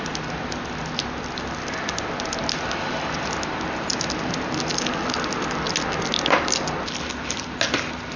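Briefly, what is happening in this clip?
Soft wet squishing of mashed banana being worked into creamed butter batter by hand-mixer wire beaters.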